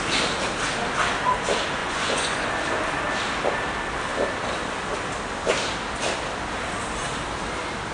berlin: friedelstraße - the city, the country & me: night traffic
cyclists, passers by, taxis
the city, the country & me: october 6, 2012
Berlin, Germany, 6 October